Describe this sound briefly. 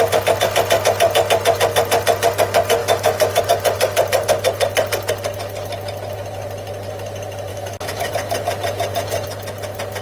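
Small metal lathe running with an out-of-balance aluminium casting in the chuck, giving a fast, even pulse with each turn over a steady motor hum; the pulsing is the vibration from the unbalanced workpiece.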